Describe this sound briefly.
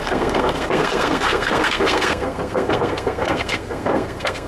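Disposable chopsticks working sticky natto from its plastic tray onto rice: faint, irregular taps, clicks and scrapes of wood on plastic and food.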